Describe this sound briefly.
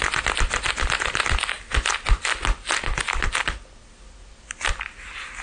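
Black leather gloves creaking and crackling as they are flexed and rubbed right beside a binaural dummy-head microphone.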